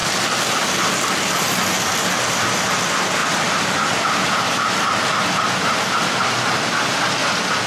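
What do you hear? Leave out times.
Several model railway trains running together on the layout.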